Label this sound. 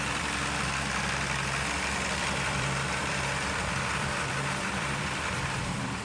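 tractor engine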